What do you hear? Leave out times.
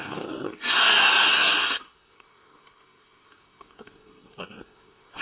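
A surface-supplied diver breathing on a demand regulator, heard over the diving radio.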